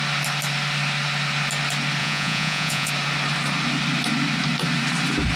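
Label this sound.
computer mouse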